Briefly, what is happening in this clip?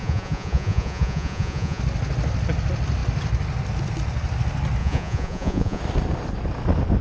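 Rental go-kart engines idling in a row, a steady low rumble.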